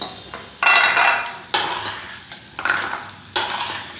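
A metal spoon clanks and scrapes against a metal kadhai as roasted peanuts are scooped out of the oil and tipped into a steel bowl. There are about four sharp clanks, roughly a second apart, each ringing briefly.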